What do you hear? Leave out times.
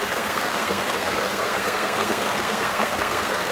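River water rushing steadily.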